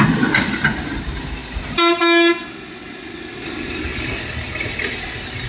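A vehicle horn honks twice in quick succession about two seconds in, two short loud blasts, over a low engine rumble.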